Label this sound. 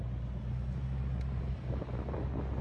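car engine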